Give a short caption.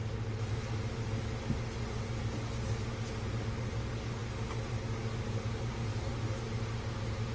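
Steady low mechanical hum of a household appliance running, unchanging throughout, with a few faint soft taps.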